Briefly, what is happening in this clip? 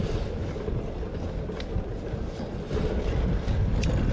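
Wind rushing over the microphone of a moving bicycle, with tyre noise on asphalt underneath.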